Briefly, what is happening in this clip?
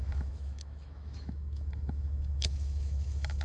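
A steady low rumble, with scattered light clicks and ticks as a baitcasting reel and jig are handled.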